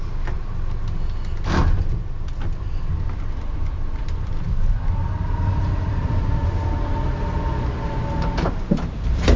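Motor cruiser's engine running steadily at low speed while the boat is manoeuvred alongside a lock wall. A steady higher whine joins in from about five seconds in for a few seconds, and there are a couple of sharp knocks, one about two seconds in and one near the end.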